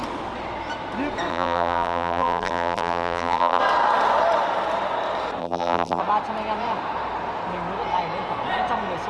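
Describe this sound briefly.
Badminton rackets striking the shuttlecock again and again in doubles rallies.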